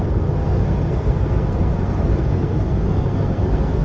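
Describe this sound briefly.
Steady low vehicle engine rumble heard from inside a car's cabin.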